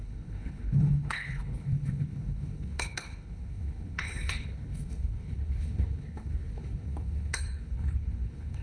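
A metal spoon clinking and scraping against bowls as spices are tipped into a bowl of flour and stirred in, with a few sharp clinks spread through, over a steady low hum.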